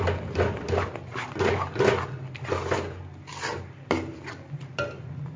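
Metal spatula scraping and stirring thick masala gravy around a metal kadai, in a series of rasping strokes about two a second, as the paste fries on a low flame.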